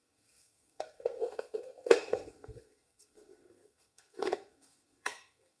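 Plastic parts of a Makita CC301D cordless glass and tile cutter being handled: clicks, rattles and knocks as the cap is fitted onto its round tank, with the loudest knock about one and a half seconds in, another about four seconds in, and a sharp click soon after.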